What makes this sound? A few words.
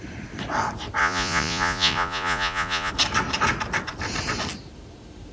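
lottery ticket scratching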